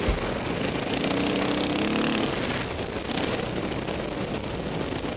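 Off-road vehicle engine running as it rides a dirt trail, with a steady rush of wind and trail noise on the vehicle-mounted camera and a single knock about half a second in.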